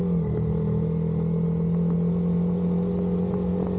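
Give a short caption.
Honda CBR 250R's single-cylinder engine running at steady road speed.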